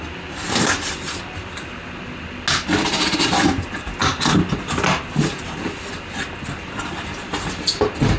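Cardboard box being handled and opened by hand: a string of short scrapes and knocks, busiest from about three to five and a half seconds in and again near the end.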